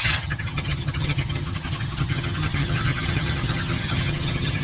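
Third-generation Chevrolet Camaro's carbureted engine running steadily at idle just after being started, on a freshly fitted Holley carburetor with newly added vacuum lines.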